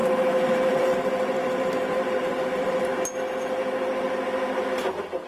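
Metal lathe running with a steady whine while a parting tool cuts into a spinning bar of annealed high-carbon spring steel, parting off a screwdriver-bit blank. There is a faint tick about three seconds in, and the sound dies away near the end.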